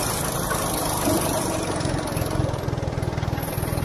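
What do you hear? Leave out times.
Go-kart's small engine running under throttle as the kart is driven around the track.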